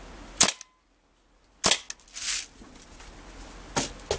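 Daisy Model 74 CO2-powered semi-automatic BB rifle firing three sharp shots, a second or more apart, at soda cans, one of which is knocked off.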